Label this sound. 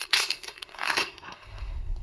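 foil wrapper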